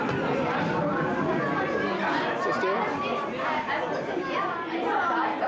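Many voices chattering at once, overlapping, with no single voice or words standing out.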